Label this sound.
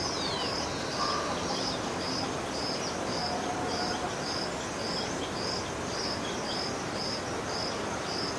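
insect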